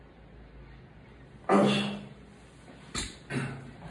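A man's loud strained grunt of effort on a heavy dumbbell press rep, then a sharp thud as the 65 lb dumbbells come down, followed by a shorter grunt.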